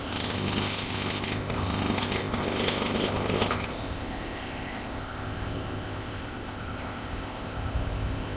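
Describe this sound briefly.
Jackhammer breaking up sidewalk concrete in several bursts of rapid hammering, over a steady hum of passing street traffic.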